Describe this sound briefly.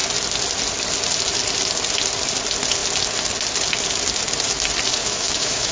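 Steady rain: an even hiss dotted with many small, sharp drop ticks.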